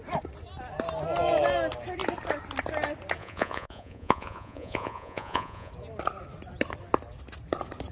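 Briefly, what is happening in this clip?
Pickleball rallies.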